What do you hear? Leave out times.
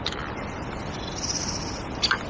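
A few sharp, irregular clicks.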